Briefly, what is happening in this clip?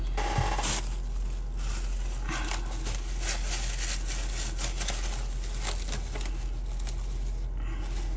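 Crinkled plastic wrap crackling and rustling as hands press it down flat over a wet watercolour page, in irregular soft crackles.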